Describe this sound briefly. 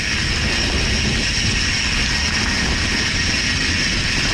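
Mountain bike riding along a leaf-covered dirt trail: a steady low rumble of wind on the microphone and tyres over the rough ground.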